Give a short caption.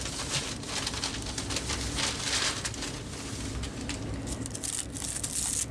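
Plastic wrap and packing paper crinkling and rustling in close handling, in uneven surges, as ceiling fan blades are packed into a cardboard box. A steady low hum runs underneath.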